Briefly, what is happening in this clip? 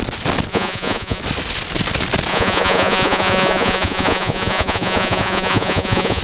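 Wind buffeting the microphone of a helmet camera on a moving motorcycle: a loud, crackling rush that swells and eases.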